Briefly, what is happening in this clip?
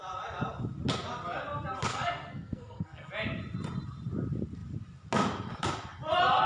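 A volleyball being struck by players' hands and forearms in a rally: four sharp smacks in two pairs.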